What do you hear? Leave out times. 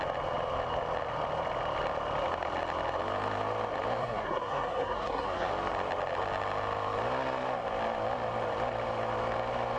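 Off-road dirt bike engine running under way on a dirt trail, the revs rising and falling as it rides.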